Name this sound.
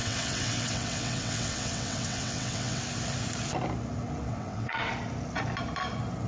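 sizzling meat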